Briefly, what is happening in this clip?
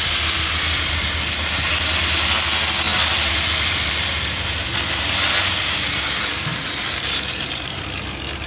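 Electric power sander running against the yacht's surface, its pitch wavering as pressure changes.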